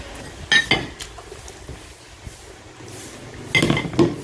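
Close-up eating sounds at a table, with two short clusters of sharp clicks or smacks, one about a second in and a louder one near the end.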